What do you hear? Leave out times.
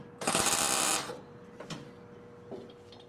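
Arc welding on a steel firewall patch: the welder crackles in short, irregular bursts as the seam is tacked and stitched.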